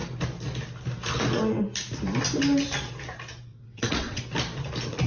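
Makeup brushes and cosmetic containers clicking and clattering as they are sorted through, with a few brief murmurs.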